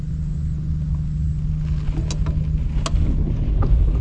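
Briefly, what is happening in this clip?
Quad bike engine running steadily at low revs.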